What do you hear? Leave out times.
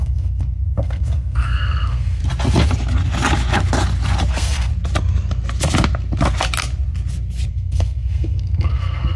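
Paper card and cardboard slipcase being handled: rustling and scraping, with several sharp knocks as plastic VHS cassette cases are slid into the box-set sleeve and knock against it.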